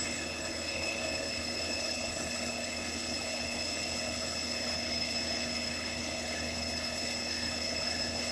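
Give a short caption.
Small CNC milling machine's spindle running steadily at about 3000 RPM with an 18 mm carbide end mill, an even hum and whine with several held tones. The program's first passes are cutting air, the tool not yet touching the part.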